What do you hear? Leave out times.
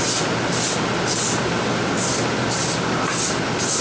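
Merkur 34C double-edge safety razor with an Astra SP blade scraping through lathered stubble in short upward strokes on the cheek.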